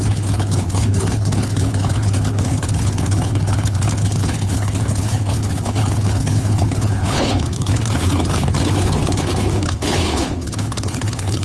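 Drag racing car's race engine idling with a loud, steady low rumble, swelling briefly about six and a half and nine and a half seconds in.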